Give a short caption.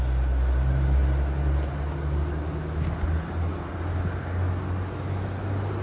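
A motor vehicle engine running close by.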